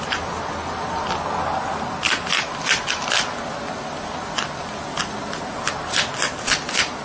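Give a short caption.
A marmot crunching a hard biscuit.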